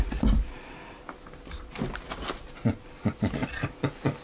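A series of short knocks and clicks as small ceramic decor pieces are handled and set down on a table: a sharp click at the start, then a cluster of light knocks near the end.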